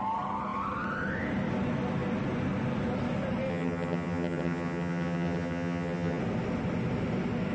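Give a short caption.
Electric motor driving a multistage centrifugal water pump.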